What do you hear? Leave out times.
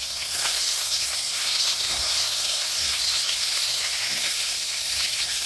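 Katla fish steaks sizzling and crackling steadily in hot oil in a kadai, the fried pieces done and being lifted out.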